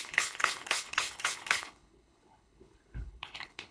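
Glow setting spray in a pump mist bottle being sprayed rapidly onto the face, a quick run of short hisses at about four a second that stops about one and a half seconds in. A soft thump and a few faint handling clicks follow near the end.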